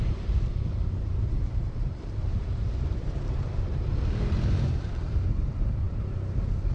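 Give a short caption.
Wind buffeting the microphone of a camera moving along at skating speed: a loud, steady, gusting low rumble with a fainter hiss over it.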